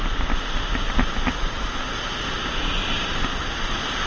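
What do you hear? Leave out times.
Ocean surf washing and breaking over the rocks below, with wind buffeting the microphone in gusts. A few short clicks and knocks of handling come through it.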